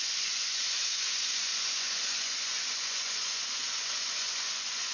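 Chicken stock with soy sauce and sugar poured into a stir-fry pan on maximum heat: a steady, loud sizzling hiss as the liquid boils off in a cloud of steam.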